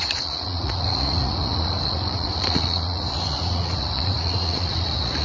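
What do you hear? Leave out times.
Insects droning in a steady high-pitched chorus.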